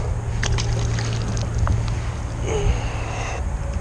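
Steady low rumble of wind on the microphone, with a few faint clicks and a brief rustle as a spinning rod and reel are handled.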